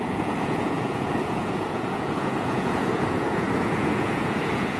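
Steady, even rush of surf and wind.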